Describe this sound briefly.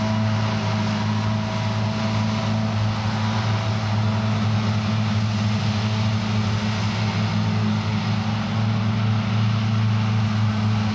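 Diesel engines of New Holland tractors running steadily under load while driving grass mowers that are cutting, a constant low engine hum under a broad whirr.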